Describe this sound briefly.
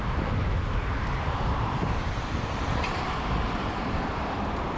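Steady rumble of wind and road noise on a bike-mounted GoPro's microphone during a bicycle ride along streets, with traffic going by and a few short clicks.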